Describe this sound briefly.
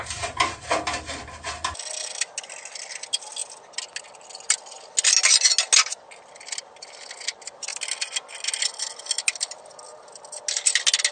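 Scattered clicks and metallic clinks of hand tools working on an air-cooled VW engine, faint and irregular.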